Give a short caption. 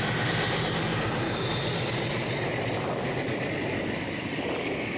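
Alco diesel locomotive (NSW 45 class no. 4501) throttling up as it pulls away.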